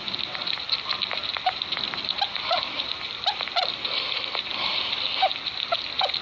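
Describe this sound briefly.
Two sugar gliders making soft, irregular chirping clicks, the contented sound of happy, relaxed gliders. A steady hiss runs underneath.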